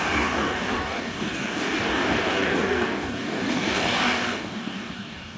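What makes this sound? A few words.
steam train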